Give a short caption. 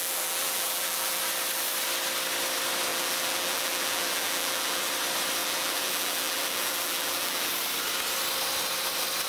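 Giraffe Tools Grandfall electric pressure washer running with the 0-degree nozzle: the pump motor hums steadily under the loud hiss of a pencil-thin water jet blasting concrete.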